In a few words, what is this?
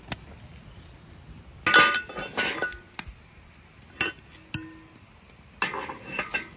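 cast iron pot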